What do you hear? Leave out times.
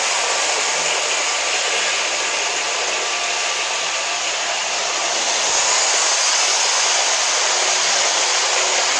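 Model electric train (Trix locomotive hauling LSM ICR coaches) running on metal track: a steady whirring hiss of motor and wheels that swells and eases as the train goes round.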